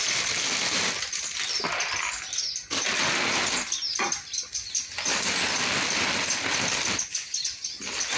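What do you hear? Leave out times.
Clear plastic bag crinkling and chopped straw rustling in irregular bursts as the bag is shaken open and packed with straw by hand.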